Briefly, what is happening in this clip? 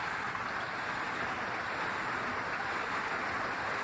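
Metro-North M8 electric multiple-unit train passing at speed.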